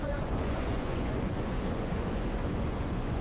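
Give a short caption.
Wind buffeting the microphone over the steady rush of sea around a ferry in rough water.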